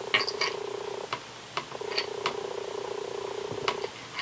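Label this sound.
cat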